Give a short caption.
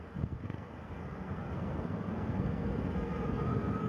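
Passenger train passing at close range.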